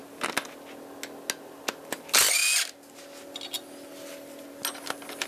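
A cordless power tool spinning bolts out of a car engine's water passage, in two short bursts, one about halfway through and one at the very end, with a few clicks of the tool and bolts between them.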